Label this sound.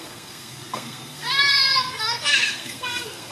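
monkey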